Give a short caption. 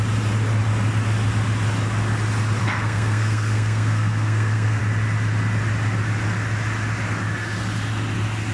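Rice milling machine running steadily under load: a loud, even low hum from its drive and rollers with a rushing hiss over it.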